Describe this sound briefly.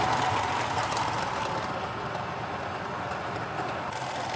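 Electric food processor motor running steadily as its blade whizzes up a thick raw salmon and breadcrumb fish cake mixture.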